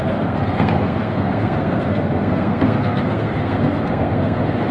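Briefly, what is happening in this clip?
Steady loud mechanical rumble and rush of a small container ship under way close by, its diesel machinery and wash running together, with a few sharp clacks at irregular moments.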